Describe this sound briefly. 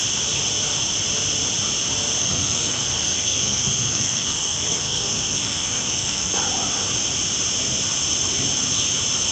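Steady, high-pitched insect chorus, unbroken throughout, with faint short chirps now and then.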